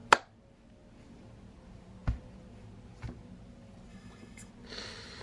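A sharp click, then two soft low thumps about a second apart, then a breathy exhale near the end.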